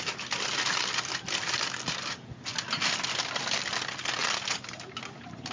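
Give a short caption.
Aluminium foil crinkling and crackling without pause as it is folded, pressed and crimped by hand into a closed parcel over a metal tray.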